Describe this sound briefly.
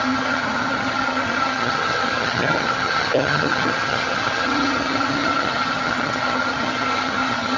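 Vitamix Ascent A3500 blender motor running steadily on high, its blades heating cold beans and broth into hot soup by friction.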